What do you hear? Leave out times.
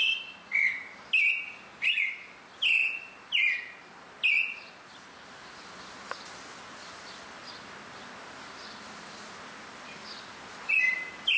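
Sabiá thrush singing.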